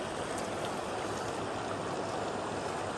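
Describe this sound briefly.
Steady rush of a flowing river current, even and unbroken.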